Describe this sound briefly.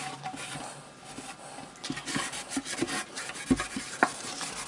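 Steel wool scrubbing rust off the steel cabinet of a Heathkit T-3 signal tracer.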